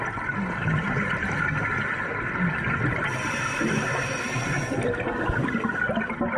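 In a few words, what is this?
scuba regulator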